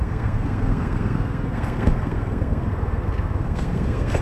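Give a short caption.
Motorcycle riding along a road: engine running and wind rushing across the microphone make a steady, low rumble.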